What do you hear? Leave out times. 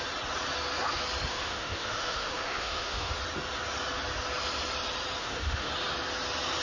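Filter Queen Majestic vacuum running steadily, a rush of air with a constant whine, sucking through a round horsehair dusting brush.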